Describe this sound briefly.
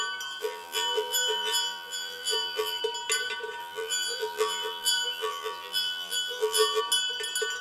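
Several cowbells on livestock clanking irregularly and without pause, their rings at different pitches overlapping.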